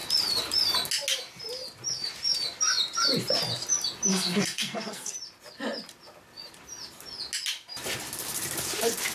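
A quick run of short, high chirps, several a second, over scattered light knocks and taps from a small dog nosing hollow PVC pipe scent boxes on wooden boards. The chirps stop near the end.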